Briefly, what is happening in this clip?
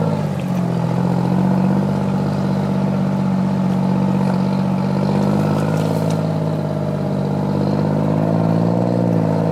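Powered paraglider's engine and propeller droning steadily.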